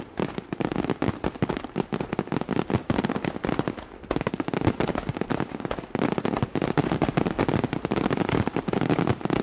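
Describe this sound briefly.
Dense barrage of aerial firework shells bursting in rapid succession, the reports running together without a break.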